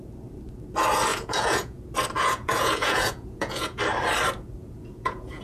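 Metal spoon scraping around the bottom of a stainless steel saucepan, stirring boiling black tea with ground spices. The stirring starts about a second in and goes as a series of short scraping strokes.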